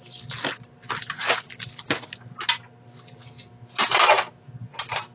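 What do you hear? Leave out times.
Foil trading-card pack wrappers crinkling and tearing as packs are opened and the cards handled: irregular crackly rustles.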